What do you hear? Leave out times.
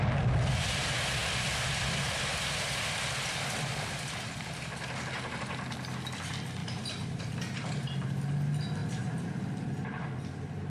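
A heavy explosion at a tank in a street.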